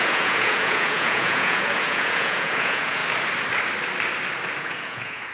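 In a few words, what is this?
applause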